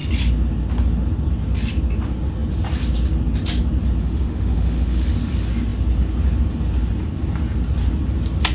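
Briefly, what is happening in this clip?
Clothes hangers clicking and scraping along metal garment racks as clothes are sorted through, in short scattered clicks, over a steady low hum.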